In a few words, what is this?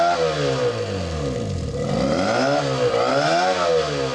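outboard motor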